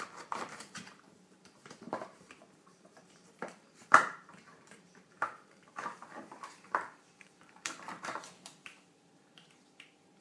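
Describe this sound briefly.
Irregular clicks and knocks of a hard plastic disc toy and dog claws on a wooden floor as Shiba Inu puppies paw and mouth the toy, with some scraping between them.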